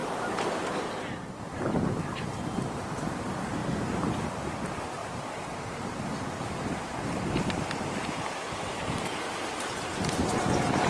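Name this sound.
wind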